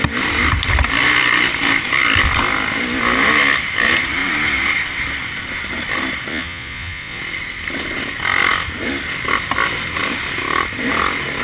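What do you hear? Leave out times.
Dirt bike engines revving hard at a race start, their pitch climbing and dropping through gear changes.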